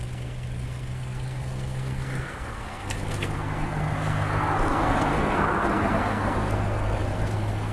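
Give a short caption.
Road traffic going past close by: motor vehicles passing with a steady engine drone underneath.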